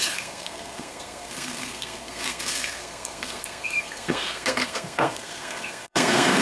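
Knife cutting pufferfish (fugu) on a wooden cutting board: faint slicing strokes and light taps of the blade on the board, the loudest a few taps about four and a half seconds in. After a sudden break near the end, a steady hiss takes over.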